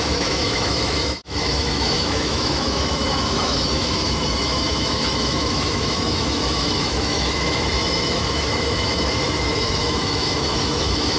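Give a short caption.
Steady rushing noise of a high-pressure gas burner firing under a large cooking pan.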